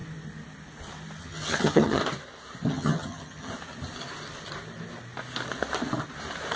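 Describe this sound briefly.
Plastic bags and paper wrapping crinkling and rustling as products are unpacked from a box, in irregular bursts with small knocks of items being handled.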